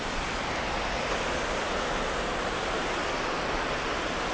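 Steady rushing of water cascading down the outflow below the Bhimtal dam, an even roar with no breaks.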